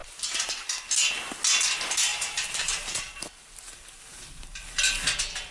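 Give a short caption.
Portable steel livestock panel being handled and moved through tall grass and weeds: rustling and scraping in two stretches.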